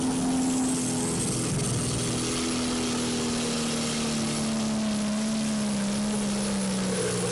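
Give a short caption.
Diesel semi-truck pulling a weight-transfer sled at full throttle.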